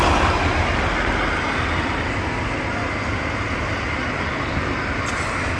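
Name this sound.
engine rumble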